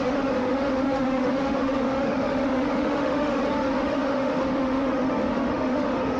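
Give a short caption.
Toei Ōedo Line linear-motor subway train running through a tunnel, heard from inside the car: a loud, steady rumble with a constant drone.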